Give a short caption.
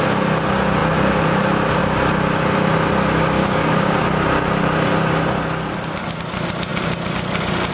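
Small petrol engine of a portable well-drilling rig running steadily and powering the drill and water circulation.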